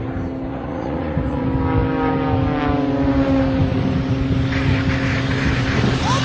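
Radio-controlled model airplane's motor and propeller droning as it flies with one wing missing. The pitch falls over a couple of seconds midway, then holds steady.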